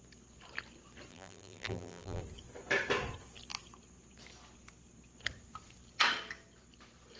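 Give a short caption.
A fork clinking and scraping against a plate.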